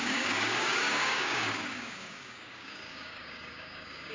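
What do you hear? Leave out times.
Suzuki Katana (Jimny) four-cylinder petrol engine idling steadily while its distributor and plug leads are worked on to set the ignition timing after a timing belt change.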